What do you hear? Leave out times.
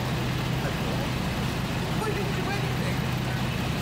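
Steady low hum of a vehicle engine idling, with faint voices talking in the background.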